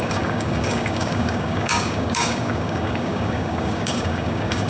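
Two sharp clinks of a cooking utensil against a pot, about half a second apart, with a fainter one later, over steady low background noise.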